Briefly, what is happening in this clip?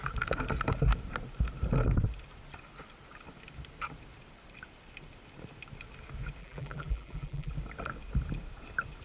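Underwater camera housing picking up muffled rushes of water and knocks as it is moved about, in several loud bursts over a faint steady whine.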